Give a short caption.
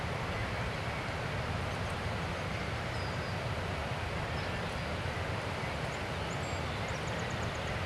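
Steady low rumble of a Great Lakes self-unloading freighter's engines as the ship approaches in the distance, with a few faint high bird chirps.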